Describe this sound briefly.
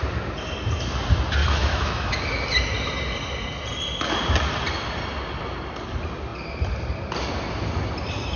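Badminton play on several courts at once: rackets striking shuttlecocks in sharp pops, shoes squeaking on the court mats and feet thudding on the floor, in an echoing hall.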